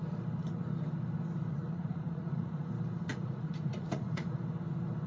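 Steady low mechanical hum, with a few faint clicks in the second half.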